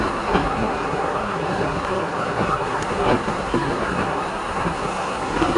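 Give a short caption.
Wind rushing over the microphone of a camera riding along in a road bike race: a loud, steady rush with scattered ticks and clicks through it.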